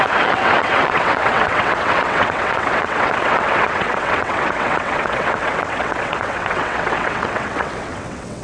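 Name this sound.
applause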